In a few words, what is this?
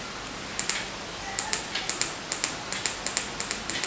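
clicking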